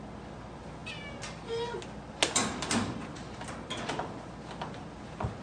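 Kitten giving two short, high mews about a second in, then a run of sharp clicks and rattles on the steel kennel bars as it paws and climbs at a hand, the loudest knock near the middle.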